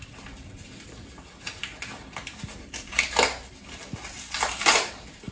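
Paper bag of Gold Medal all-purpose flour crinkling as its folded top is pulled open by hand: several short, crisp rustles, the loudest about three and four and a half seconds in.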